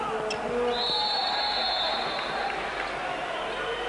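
Hall crowd chatter during a handball match, with a referee's whistle blown once: a steady high tone starting about a second in and lasting under two seconds.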